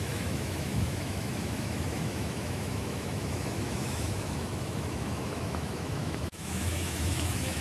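Steady roar of city street traffic, the engines and tyres of cars, trucks and buses at a busy junction. It drops out for an instant about six and a half seconds in, then carries on.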